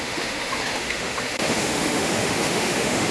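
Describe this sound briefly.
Creek rapids.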